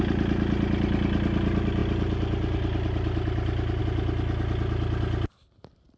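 An engine idling steadily, loud and even, which cuts off abruptly about five and a half seconds in. A few faint clicks and handling sounds follow.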